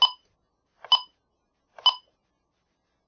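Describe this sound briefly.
Bosch alarm keypad beeping as its buttons are pressed: six short, identical beeps at uneven intervals, one for each key press while stepping through the programming menus.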